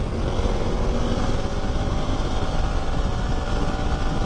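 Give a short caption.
Motorcycle riding along a road at a steady pace, its engine running with a steady note under heavy wind rumble on the handlebar-mounted microphone.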